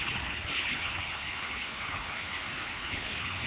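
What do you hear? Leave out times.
Wind noise on a camera microphone during a parachute descent under canopy: a steady, loud low rumble with hiss, swelling and easing slightly.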